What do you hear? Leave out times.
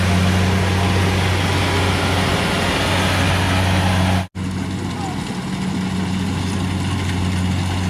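Rice combine harvester's engine running steadily under load while it cuts the standing rice, a constant low drone.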